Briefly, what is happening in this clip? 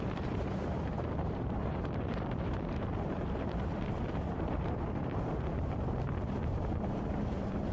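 Heavy wind rushing over the camera microphone as the BMW Z4 M40i drives.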